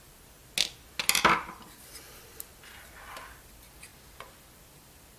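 Plastic parts of a Coleco Super Controller clicking and clattering as it is pulled apart by hand: a sharp click about half a second in, a quick cluster of louder clicks just before two seconds, then light handling noise and a couple of faint ticks.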